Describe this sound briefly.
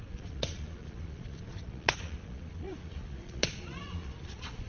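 A shuttlecock being kicked back and forth.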